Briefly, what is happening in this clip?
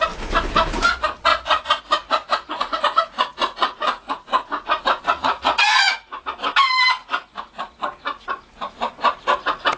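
Roosters clucking and crowing, call after call with short gaps, several calls sliding down in pitch.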